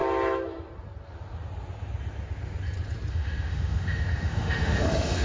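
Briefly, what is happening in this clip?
A train horn sounds a series of blasts with several tones at once.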